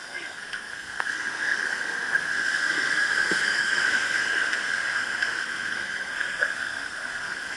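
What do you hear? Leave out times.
Outdoor shoreline ambience.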